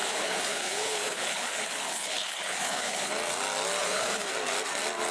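Full-size demolition derby cars' engines revving up and down again and again, over a steady wash of engine and arena noise.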